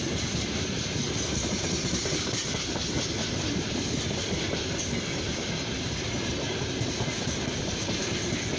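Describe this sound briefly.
Freight train's open-top wagons rolling past at close range: a loud, steady noise of steel wheels running on the rails, with no break or change.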